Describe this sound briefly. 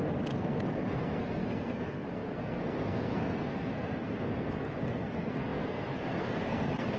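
Volcanic vent erupting, with lava spattering from the crater: a loud, steady rushing noise.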